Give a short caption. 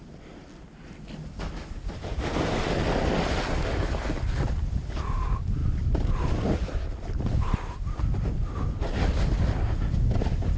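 Wind buffeting a helmet camera's microphone at speed, mixed with the scraping of edges cutting through chopped, bumpy snow.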